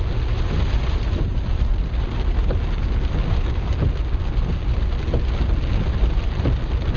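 Rain pelting a moving car and its windscreen, heard from inside the cabin over a steady low rumble of road and tyre noise on the wet road.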